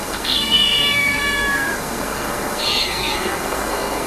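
Two high-pitched animal calls. The first is long, about a second and a half, and falls slightly in pitch; the second, shorter and wavering, comes near the end.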